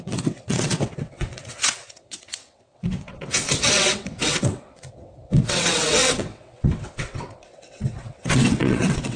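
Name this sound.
saw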